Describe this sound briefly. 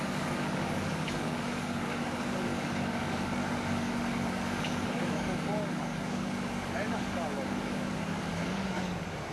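John Deere 8345R tractor's diesel engine working hard under heavy load, held at steady high revs as it drags a weight-transfer pulling sled.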